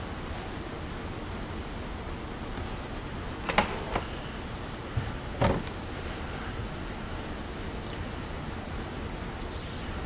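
Loud, steady hiss of the recording's own microphone noise, with a few brief faint sounds near the middle.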